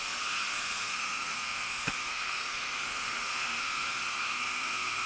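Walkera QR X350 PRO quadcopter's electric motors and propellers running steadily in flight: a steady hiss with a few held whining tones. One short click about two seconds in.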